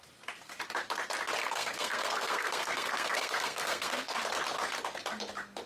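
Applause: a group of people clapping, starting about half a second in, building to a steady patter and dying away near the end.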